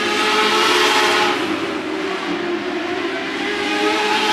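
Lightning sprint car engines running at high revs around the dirt oval: a high-pitched, steady engine whine from several cars, swelling as they pass, loudest about a second in and again near the end.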